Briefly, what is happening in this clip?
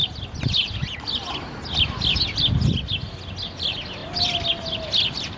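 A flock of sparrows chirping.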